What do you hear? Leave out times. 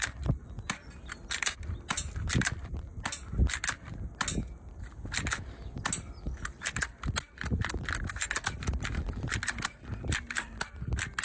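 Vektor CP1 airsoft BB pistol firing shot after shot: dozens of sharp snaps at an uneven pace, many coming two in quick succession.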